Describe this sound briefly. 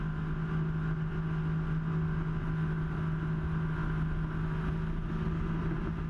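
Superclass ski race boat's engine running hard at racing speed, heard from on board: a loud, steady low engine note over the rush of wind and water.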